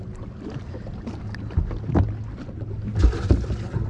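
A few knocks and handling noises on a boat deck over a steady low hum.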